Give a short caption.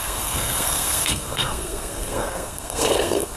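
A person eating instant noodles: chewing.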